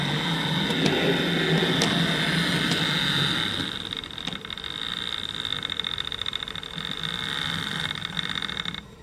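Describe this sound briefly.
OO gauge model train, a Class 03 diesel shunter hauling cement tank wagons, running along the track: a steady high-pitched motor whine over a low hum, with a few sharp clicks from the wheels on the rails.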